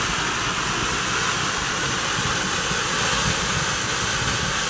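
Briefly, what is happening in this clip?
Cocktail Party ground fountain firework burning, spraying sparks with a steady hiss.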